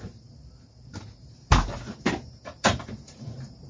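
A few sharp knocks and clunks of stored things being handled and shifted while rummaging. The loudest is a heavier knock a little under two seconds in.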